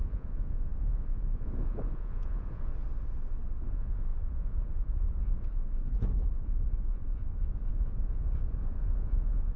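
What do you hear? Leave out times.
Steady wind and road noise inside a moving car with a window open: a heavy low rumble with wind buffeting, and a few faint clicks.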